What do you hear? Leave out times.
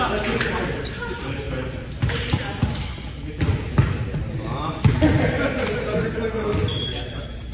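Indoor volleyball game in an echoing gymnasium: a ball is struck and bounced with sharp smacks, including a run of about six evenly spaced bounces on the hardwood floor near the two-thirds mark. Players call out, and sneakers give short high squeaks on the court.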